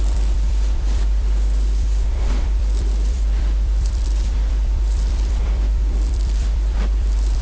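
Fingertips rubbing and scratching through curly hair close to the microphone, in soft rustling strokes about once a second, over a steady low hum.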